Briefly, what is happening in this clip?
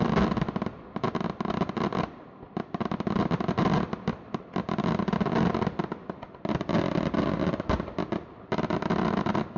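Fireworks barrage: aerial shells bursting in rapid succession with brief lulls.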